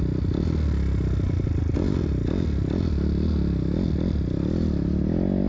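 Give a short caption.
Pit bike's 160 cc KLX-type single-cylinder four-stroke, newly converted to a four-valve head with a light stage-1 prep, pulling under way on its first ride.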